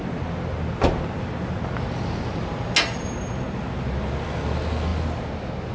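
A pickup's rear passenger door shuts with a short knock about half a second in. About two seconds later the fuel filler flap clicks, all over a steady low hum.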